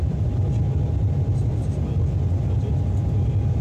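Embraer 190 in its climb after takeoff, heard inside the cabin: the steady low rumble of its GE CF34 turbofan engines and airflow, with a thin steady whine above it.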